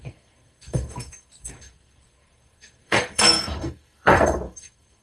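A metal spoon stirring and tapping in a plastic bowl of broccoli soaking in water, with light clicks, then two louder kitchen-utensil clatters about three and four seconds in.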